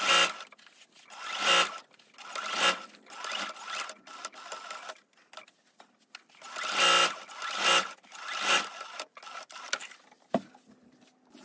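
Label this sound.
sewing machine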